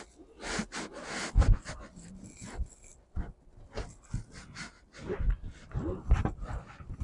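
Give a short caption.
A driver's seatbelt being pulled out across the body and buckled, with clothing and webbing rustling and panting breaths from the effort.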